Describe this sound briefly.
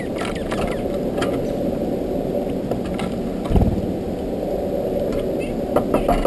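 Scattered sharp taps and clicks over a steady dull hum.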